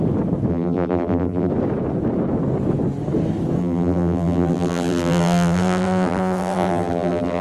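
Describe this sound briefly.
Rally car engine at high revs under hard acceleration, its pitch climbing and dropping again and again through gear changes. Tyre and gravel noise runs under it, and in two stretches the engine note fades behind that noise.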